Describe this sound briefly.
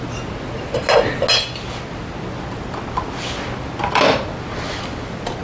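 Metal knife and fork clinking and scraping against the steel bowl of an electric cooker.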